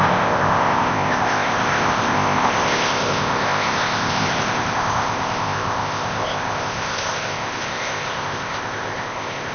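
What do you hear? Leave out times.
Steady outdoor background noise of distant road traffic and wind.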